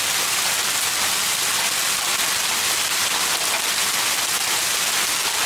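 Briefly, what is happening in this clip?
Steady rain falling: an even, mostly high hiss dotted with the ticks of single drops.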